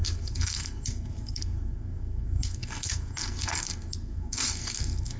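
Clear plastic packaging crinkling in short, separate bursts as packs of stamps are handled, with the loudest crinkles near the end.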